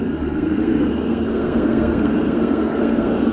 Sound effects > Vehicles
A tram passing by in Tampere, Finland. Recorded with OnePlus Nord 4.